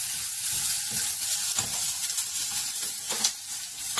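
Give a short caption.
Diced onion, garlic and anchovies sizzling as they sauté in a small saucepan.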